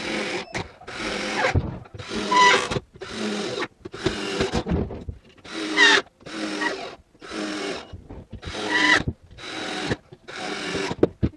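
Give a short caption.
Cordless drill-driver driving 45 mm self-tapping screws into the corners of a wooden beehive box, run in many short trigger bursts, the motor speeding up and slowing with each one. The first bursts are longer and evenly spaced.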